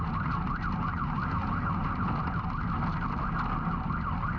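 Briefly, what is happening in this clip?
Can-Am Maverick X3 side-by-side's turbocharged three-cylinder engine running steadily at race pace, a continuous loud drone.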